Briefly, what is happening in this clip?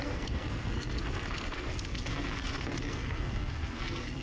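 Downhill mountain bike rolling fast over a gravel and rock trail: tyres crunching over loose stones, with a constant rattle and clatter from the bike over the bumps and wind rushing on the helmet-mounted microphone.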